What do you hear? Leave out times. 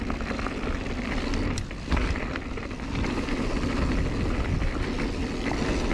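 Mountain bike riding down a dirt trail: a steady rumble of wind and tyre noise, with a few sharp knocks and rattles from the bike over rough ground.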